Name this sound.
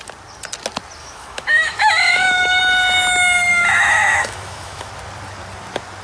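chicken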